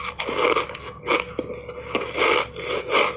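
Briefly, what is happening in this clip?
Ice coated in matcha powder being bitten and chewed close to a clip-on microphone: a rapid, irregular run of crisp crunches.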